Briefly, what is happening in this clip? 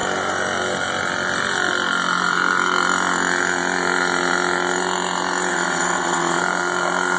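Small nitro glow engine of an RC airboat, turning its air propeller, idling steadily.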